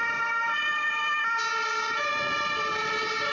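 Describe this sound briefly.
German two-tone emergency sirens (Martinshorn), alternating a high and a low note. The first, from a police patrol car, grows louder.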